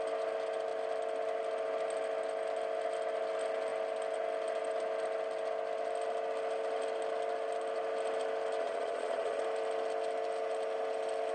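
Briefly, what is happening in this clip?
TV16 lathe running steadily as a twist drill in the tailstock chuck bores into a spinning duralumin blank: an even machine hum with several held tones.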